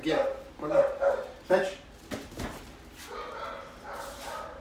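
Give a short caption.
Black Labrador retriever puppy's yips and whimpers during retrieve play, mixed with a man's low voice.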